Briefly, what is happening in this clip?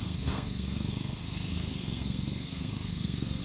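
Domestic cat purring steadily close to the microphone, a low continuous purr.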